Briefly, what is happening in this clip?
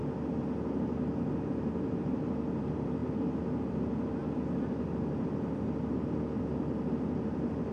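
A steady, loud mechanical drone with a constant hum in it.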